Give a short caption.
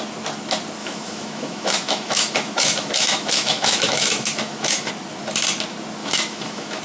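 Small plastic and metal parts and hand tools of an RC truck kit being handled and fitted on a workbench: irregular sharp clicks and taps, coming in clusters, over a faint steady hum.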